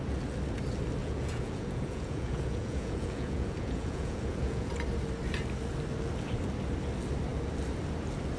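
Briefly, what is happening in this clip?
Strong typhoon wind buffeting the microphone: a steady, loud low rumble, with a few faint clicks scattered through it.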